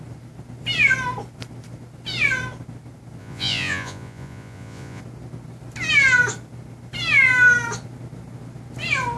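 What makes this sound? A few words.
kitten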